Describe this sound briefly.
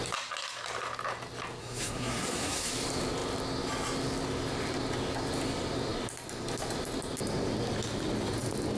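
Irregular clicks, taps and rattles of hard plastic and metal parts being handled and fitted on a printer mechanism, over a steady low electrical hum.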